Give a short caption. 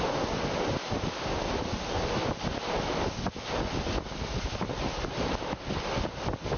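Strong wind buffeting the camera's microphone: loud, gusty noise with short dropouts throughout.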